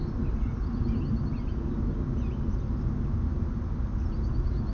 tree crown poems, Piramida - sun eclipse, spring equinox, spoken words
Maribor, Slovenia, 20 March 2015